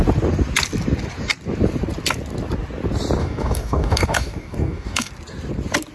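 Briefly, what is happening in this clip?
Dry twigs and branches snapping in sharp, irregular cracks, about ten of them, with footsteps crunching through snow-covered deadfall and low rustling underneath.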